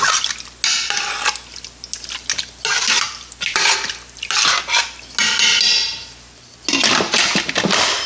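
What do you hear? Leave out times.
Metal spoon stirring pork chunks and broth in a stainless steel Instant Pot inner pot, scraping and clinking against the pot again and again.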